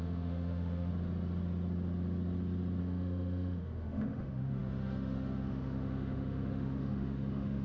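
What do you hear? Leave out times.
Straight-piped Kenworth semi-truck's diesel engine pulling a loaded lowboy trailer, running steadily under load.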